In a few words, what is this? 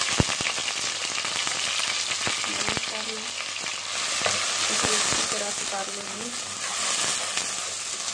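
frying onions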